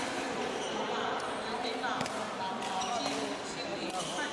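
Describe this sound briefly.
Busy badminton hall: a few sharp knocks of rackets striking shuttlecocks on the courts, over background voices and chatter echoing in the large room.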